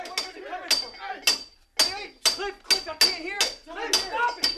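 Hammer-like knocks on metal, about a dozen sharp ringing strikes in an uneven pattern of short and longer gaps: a Morse code signal tapped on a ship's steel bulkhead by trapped sailors calling for help.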